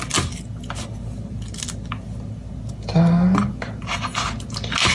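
Thin metal cookie cutters clicking and tapping against a plastic craft mat as they are pressed into and lifted out of soft self-hardening modelling compound: a run of small clicks, with a sharper click near the end.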